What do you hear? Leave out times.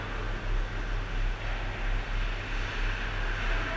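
Ice hockey rink sound: a steady low hum.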